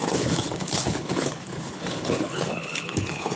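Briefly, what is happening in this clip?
Scissors cutting through packing tape on a cardboard box, with the cardboard flaps and tape being torn and pulled open, as a run of irregular crackles, crinkles and rustles.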